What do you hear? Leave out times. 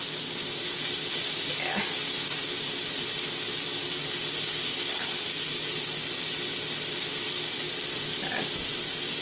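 Steaks searing in a frying pan, sizzling steadily.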